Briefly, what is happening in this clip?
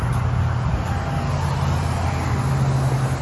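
Refuelling a car at a gas station pump: sharp clicks and knocks of the fuel nozzle and filler being handled, over a steady low hum.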